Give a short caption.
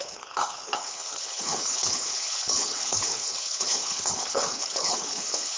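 Raw chopped vegetables (carrot, capsicum, cauliflower) sizzling as they hit hot oil in a wok.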